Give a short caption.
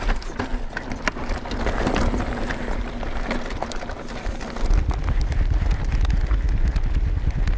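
Mountain bike rolling fast over rocky, dusty trail and loose gravel: a steady low rumble of the tyres with constant clatter and ticking of stones and the bike's parts.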